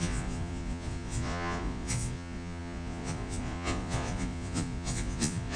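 Computer keyboard typing: quiet, irregularly spaced key clicks as a line of code is entered.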